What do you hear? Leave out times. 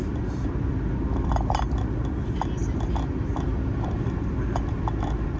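Steady road and engine rumble heard from inside a moving car, with scattered light clicks and knocks.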